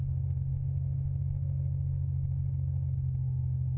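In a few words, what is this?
outboard motor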